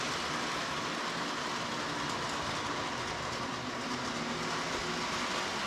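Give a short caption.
A Lionel O-gauge model train running on the track.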